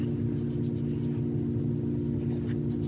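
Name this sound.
makeup brush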